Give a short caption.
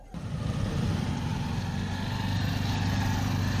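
A motor vehicle engine running steadily, a low hum under broad noise.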